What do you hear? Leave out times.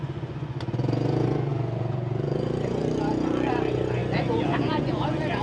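Street traffic.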